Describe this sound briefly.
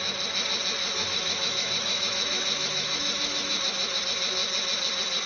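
Makita electric drill running steadily, spinning an aircraft exhaust valve against its seat to lap it in place with grinding compound.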